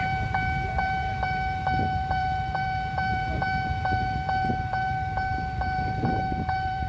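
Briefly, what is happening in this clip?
Railway level-crossing warning alarm sounding from the crossing post's loudspeaker, one steady high tone held without a break, over the low rumble of idling motorbikes and traffic waiting at the closed crossing. The alarm means a train is due.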